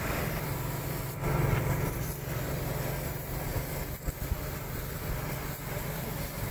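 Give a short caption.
Compressed-air paint spray gun hissing steadily as it sprays paint, over a steady motor drone; the sound shifts abruptly several times.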